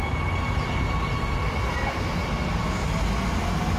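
Seoul Subway Line 2 electric train departing the platform: a steady low rumble with a high electric motor whine made of several steady tones that fade, and a faint tone rising slightly in pitch in the second half as it pulls away.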